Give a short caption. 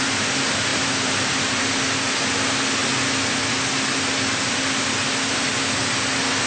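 Heller CNC four-roll hydraulic plate bending roll running as it rolls a steel plate into a cylinder: a steady hum with an even hiss over it, unchanging throughout.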